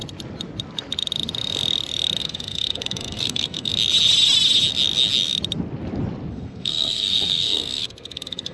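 Fly reel drag buzzing in a fast run of clicks as a hooked trout pulls line off the reel. It is loudest about three and a half seconds in, breaks off briefly about five and a half seconds in, and comes in shorter spurts near the end.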